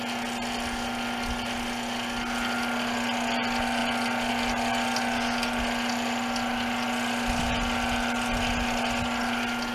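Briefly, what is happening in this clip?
Metal lathe running, spinning a brake rotor hub, a steady machine hum with several held tones.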